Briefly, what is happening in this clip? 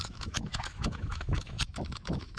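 Rapid, irregular knocking.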